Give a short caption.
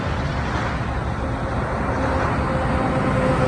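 Steady low vehicle rumble that slowly grows louder.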